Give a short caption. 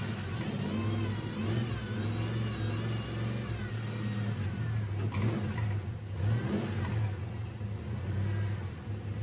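Freshly rebuilt GM L99/LS3 6.2-litre V8 starting for the first time, catching right away and running steadily with a few brief revs.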